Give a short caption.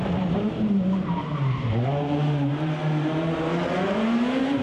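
Peugeot 207 S2000 rally car's engine revving hard, its pitch climbing and dropping again and again as it runs up and down through the gears.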